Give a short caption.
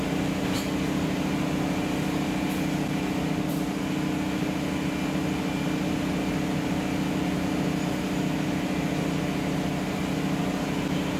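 Diesel-electric locomotive's engine idling close by: a loud, steady low drone, with a few faint light clicks over it.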